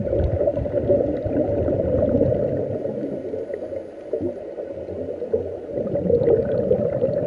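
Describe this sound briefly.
Scuba divers' regulator exhaust bubbling underwater, heard muffled through a waterproof camera housing.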